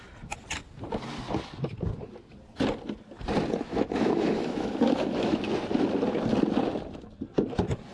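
Knocks and clunks at an ice-filled cooler, then a few seconds of loud crunching and rustling from the ice as a small snapper is handled in it.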